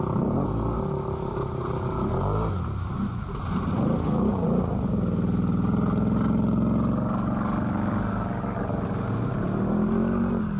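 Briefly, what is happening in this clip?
ATV engines revving hard as the quads push through deep mud water, the pitch climbing and dropping several times, with mud churning and splashing.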